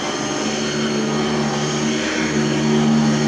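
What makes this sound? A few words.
vacuum cleaner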